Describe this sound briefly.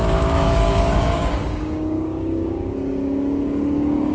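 V8 muscle-car engines at full throttle in a drag race, heard from inside one of the cars. The engine note climbs through several quick automatic upshifts.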